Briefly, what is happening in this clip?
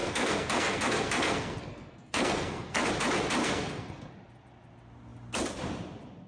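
AR-15 rifle fired on an indoor range.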